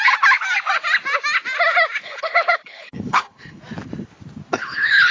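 High-pitched, wavering vocal squeals in quick bursts. After a brief break a little past halfway, a long squeal follows whose pitch wobbles up and down.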